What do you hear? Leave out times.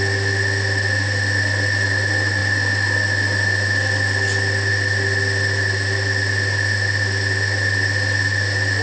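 Electric potter's wheel running at a steady speed: a constant motor hum with a steady high whine over it.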